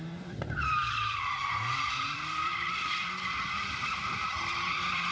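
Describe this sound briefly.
Mazda RX-7 FC drifting through a cone course, tyres squealing in two long stretches while the engine revs up and down.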